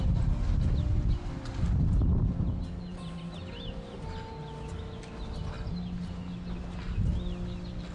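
Birds chirping repeatedly from about three seconds in, over a steady low hum, with two loud low rumbles in the first few seconds.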